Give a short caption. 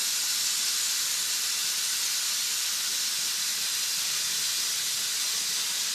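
Steam hissing steadily from ex-Chicago & North Western No. 1385, a 4-6-0 steam locomotive standing at rest, with an even hiss and no exhaust beat.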